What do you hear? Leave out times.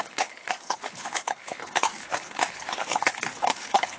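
Hooves of a pair of carriage horses clip-clopping steadily on a tarmac lane as they pull a carriage, the sound jumping in level several times as the shots change.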